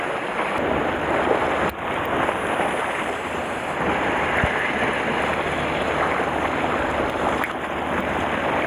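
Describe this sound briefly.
Sea waves washing and splashing against a rocky shoreline, a steady wash of surf.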